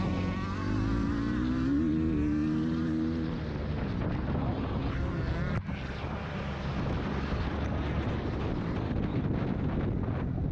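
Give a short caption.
Motocross dirt bike engine heard close up from the riding camera, revving up and dropping back again and again as the rider accelerates, shifts and backs off through the track's turns.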